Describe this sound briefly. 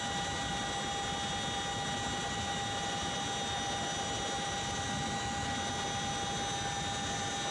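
CH-47 Chinook helicopter's twin turboshaft engines and tandem rotors, heard from inside the cargo cabin with the rear ramp open. A steady, loud whine with several high tones sits over a dense rushing noise, unchanging throughout.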